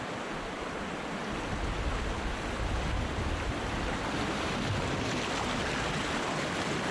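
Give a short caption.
Rushing water of a shallow river riffle as a kayak runs down through it.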